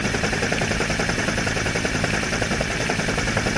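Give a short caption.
Helicopter in flight: steady rotor chop and engine noise, a rapid, even beating. It is picked up by a camera mounted outside on the skid.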